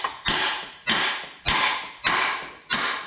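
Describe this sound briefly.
Hammer blows on a steel punch held in vise grips, driving a rusted hinge pin out of a Meyer C-8 snowplow's moldboard bracket.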